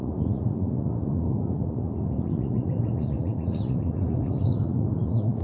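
A steady low rumble of unknown source runs under everything. Small birds chirp over it, with a rapid, evenly spaced ticking trill in the middle.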